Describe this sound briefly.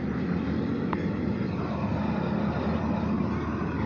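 Steady mechanical rumble of an engine or motor running.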